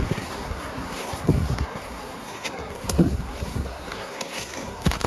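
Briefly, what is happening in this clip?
Footsteps swishing through tall dry grass and brush, with clothing rustle and wind on the phone microphone.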